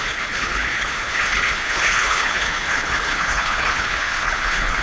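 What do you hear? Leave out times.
Wind rushing over the microphone of a camera mounted on a bicycle coasting fast downhill.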